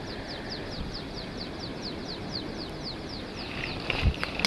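A bird calling: a long run of short, high, downward-sliding notes, about six a second, over faint outdoor background, with a couple of small handling clicks near the end.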